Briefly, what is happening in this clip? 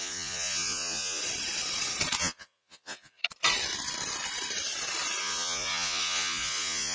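Drill press running, its bit cutting through a steel knife-handle blank with a steady hiss.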